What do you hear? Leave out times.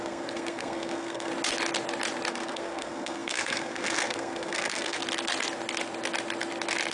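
Square-1 puzzle being turned quickly by hand.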